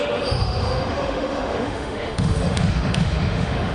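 A basketball bounced on the hall's wooden floor, three quick bounces about two and a half seconds in, echoing in the gym over a background of voices.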